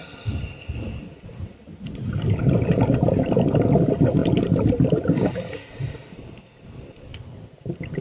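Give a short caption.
Scuba diver breathing through a regulator underwater.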